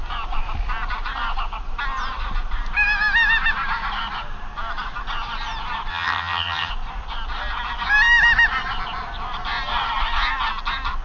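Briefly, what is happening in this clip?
A flock of wild geese honking, many calls overlapping without a break.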